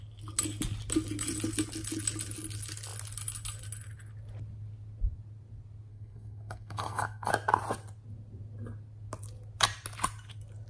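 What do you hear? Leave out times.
Glitter slime being squished and handled by hand.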